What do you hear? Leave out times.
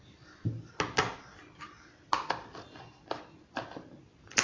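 Plastic kitchen containers knocked and tapped as chopped bell pepper is tipped from a vegetable chopper's plastic bowl into an airtight container and the lid is handled: a series of irregular short clacks.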